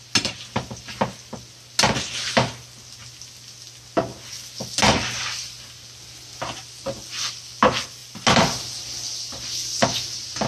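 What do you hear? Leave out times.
Breaded sand fleas (mole crabs) frying in butter and oil in a non-stick pan.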